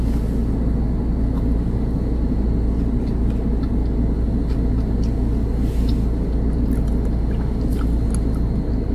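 Steady low rumble of a car running, heard from inside its cabin, with a few faint mouth clicks from chewing a frosted brownie.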